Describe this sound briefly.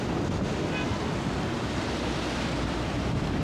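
Wind buffeting the microphone over the wash of surf, coming in irregular gusts.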